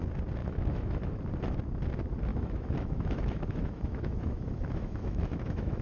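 Heavy wind buffeting the microphone outside a moving passenger train car, steady throughout, over the train's low running rumble.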